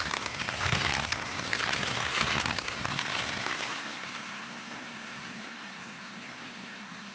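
Rain pattering on a tent's flysheet, heard from inside the tent. It is dense and loud for about the first half, then eases to a quieter steady hiss.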